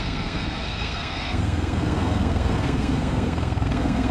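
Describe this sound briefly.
Carrier flight-deck aircraft noise in three cuts. First, steady jet-engine noise with a high whine.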